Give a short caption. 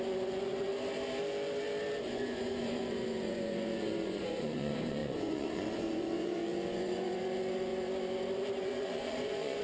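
Limited late model race car's V8 engine at racing speed, heard from inside the cockpit.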